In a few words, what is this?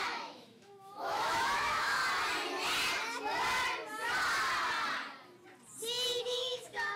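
children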